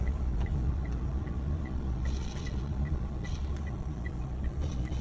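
Steady low rumble of a car's engine and road noise heard inside the cabin as it drives slowly, with a light regular ticking about two to three times a second.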